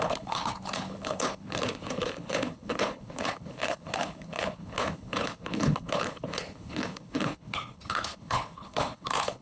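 Close-miked crunching and chewing of a dry, crisp white dessert, with sharp crackling bites about three times a second.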